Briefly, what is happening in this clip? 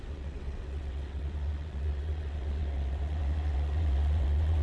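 Heavy diesel truck, a MAN tractor unit pulling a tanker trailer, driving past slowly on wet pavement.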